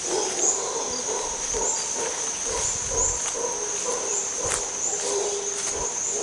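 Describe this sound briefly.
Howler monkeys howling continuously: deep, wavering roars from a troop close by. A steady high-pitched chirring runs underneath, with scattered crunches of footsteps on dry leaves.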